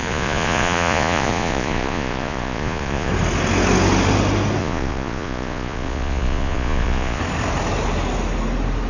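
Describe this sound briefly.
Road traffic: cars passing one after another, swelling and fading.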